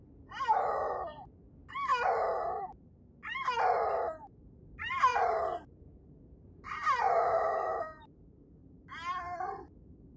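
Snow leopard calling: six loud yowls, each about a second long, coming roughly every one and a half seconds, the fifth the longest and the last one shorter.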